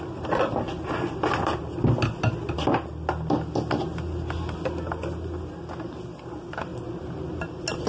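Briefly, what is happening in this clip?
A white plastic slotted spatula mixing and pressing shredded chicken in a glass bowl, knocking and scraping against the glass in irregular clinks and taps.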